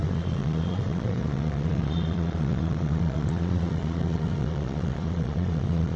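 Toyota HiAce Commuter's 2.5 L common-rail diesel engine idling with a steady low rumble.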